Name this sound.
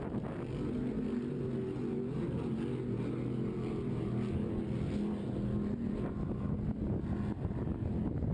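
powerboat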